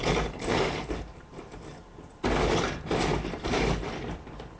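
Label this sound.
Lego bricks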